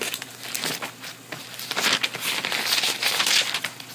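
Paper pages of a Bible being turned and leafed through, a run of soft crinkling rustles that thicken and grow louder from about halfway through.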